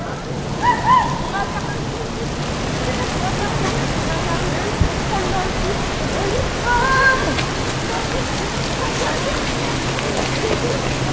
Randonnai, France - Etoile du Perche
Etoile du perche au milieu de la forêt, il pleut, les enfants courrent s'abriter, Zoom H6 et micros Neumann